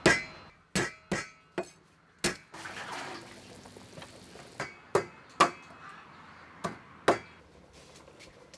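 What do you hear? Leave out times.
A cleaver chopping on a thick wooden chopping block, a dozen or so sharp chops scattered through, some in quick pairs.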